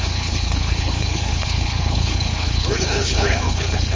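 Hummer H3 engine idling with a steady, even low rumble. People talk faintly near the end.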